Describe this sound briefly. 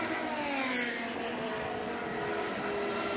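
Indy Lights open-wheel race cars lapping an oval at speed. The engine note falls in pitch as the cars go by.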